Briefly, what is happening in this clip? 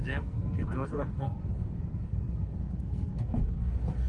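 Car engine idling, heard inside the cabin as a steady low rumble, with a few short stretches of voices.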